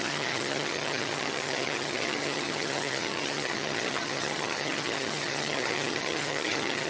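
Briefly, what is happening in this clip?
Shallow, clear stream running over rocks.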